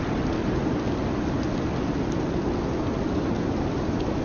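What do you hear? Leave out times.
Steady ambient noise bed: an even, rain-like hiss with a low rumble underneath and faint scattered ticks, unchanging throughout.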